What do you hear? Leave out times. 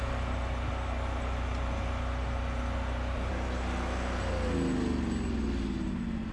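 Impact wrench run in about ten short bursts, driving the retainer bolts into a Cat 740 rock truck's wheel hub to pull the wheel up against its shims. Before that, a steady low machine drone winds down in pitch and fades out.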